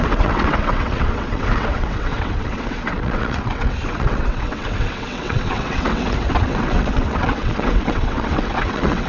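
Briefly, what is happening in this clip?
Wind rushing over the microphone of a mountain bike descending a rocky dirt trail, with a steady low rumble of tyres on loose gravel and scattered clicks and rattles from the bike.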